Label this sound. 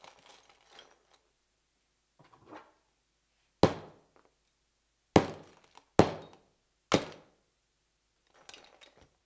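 metal tools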